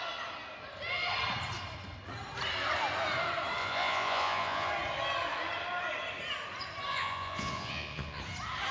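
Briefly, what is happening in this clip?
Volleyball players and spectators in a gym shouting and cheering over one another, with sharp smacks of the ball being hit.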